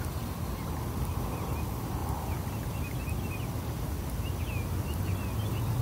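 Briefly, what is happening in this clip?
Steady low rumble of water around a kayak.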